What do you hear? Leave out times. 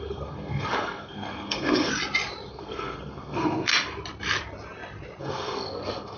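Metal spoon and spatula scraping and rubbing against bread and a flat iron tawa in several short rasping strokes.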